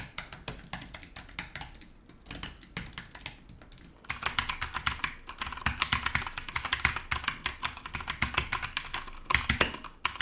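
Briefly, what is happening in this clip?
Typing on an Apple flat-profile keyboard, soft quiet key clicks.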